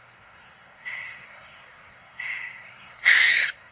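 Squirrel calling: three short calls about a second apart, the last the loudest, over a steady background hiss.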